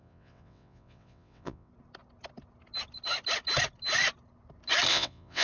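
Cordless drill/driver running a Phillips head screw into a visor clip bracket in short pulses: a few light clicks, then a quick run of short bursts and two louder bursts near the end.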